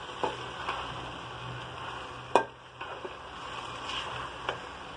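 A metal spoon stirring and tossing boiled fusilli with sauces in a metal pot, clinking against the pot a few times, the sharpest knock about two and a half seconds in, over a steady low sizzle.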